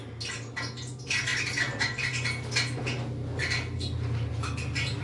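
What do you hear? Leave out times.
Dishes clattering with scattered clinks and knocks as a plate is taken out, over a steady low hum.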